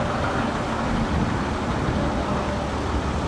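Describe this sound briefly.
Vintage bus engines running as buses pull away, the engine note climbing in steps as one gathers speed.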